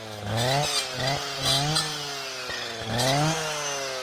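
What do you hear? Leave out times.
Husqvarna 545RXT brushcutter's two-stroke engine driving a saw blade through brushwood stems, revved up and eased off over and over.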